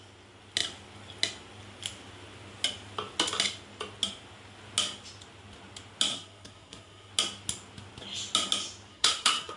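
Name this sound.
metal spoon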